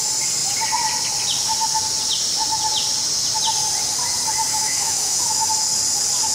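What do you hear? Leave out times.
Natural outdoor ambience: a steady, high-pitched insect drone throughout.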